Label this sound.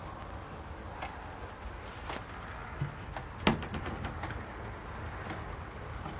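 clicks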